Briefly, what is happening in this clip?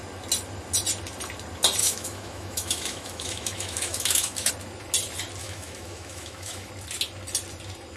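Metal slotted spatula scraping and clinking against a stainless steel wok as a seafood boil of lobster, crabs, clams and corn in broth is stirred.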